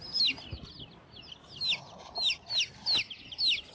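Baby chicks peeping: a stream of short, high cheeps, each falling in pitch, several a second, with a brief lull partway through.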